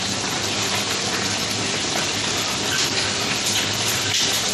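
Maggi noodles boiling in a pan of water, a steady bubbling hiss, with a few light clicks and one sharper tap about four seconds in.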